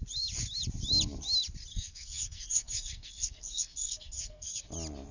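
Weaver-bird nestling calling with rapid, high, repeated chirps, about three to four a second.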